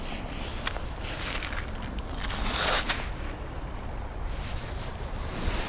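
A spinning reel being cranked and the rod handled, with rustling, over wind rumbling on the microphone.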